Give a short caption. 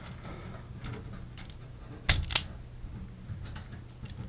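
Self-adjusting wire stripper snapping shut and springing open on a fixture wire.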